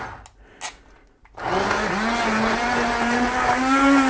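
Electric stick blender motor humming as it purees a pot of boiled chunky vegetables into a smooth curry base. It cuts out just after the start and starts up again about one and a half seconds in, its pitch wavering as it works.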